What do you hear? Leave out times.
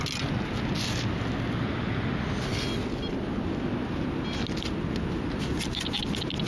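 Metal beach sand scoop being dug and shaken, sand and grit rattling and scraping through its perforated metal scoop and mesh basket in two spells of rapid clicking, over a steady rushing background.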